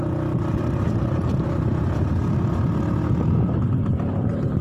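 Bajaj M80's single-cylinder engine running at a steady pace while the bike rides along.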